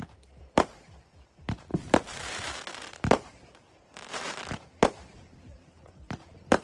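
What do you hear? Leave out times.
Fireworks going off.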